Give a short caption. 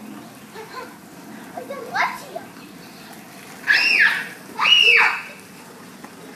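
Young children squealing while playing.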